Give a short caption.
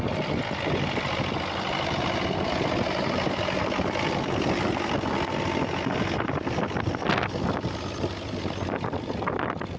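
Small vintage tractor engines working under load as they pull ploughs through heavy, sticky soil, with several tractors passing close by one after another.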